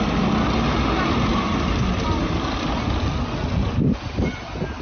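Mack Granite rear-loader garbage truck's diesel engine running steadily as the truck moves off, with a faint high air-brake squeal in the second half. A few short low thumps about four seconds in.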